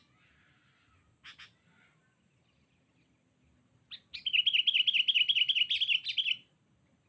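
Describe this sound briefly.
Sooty-headed bulbul calls: short sharp notes, singly and in quick clusters.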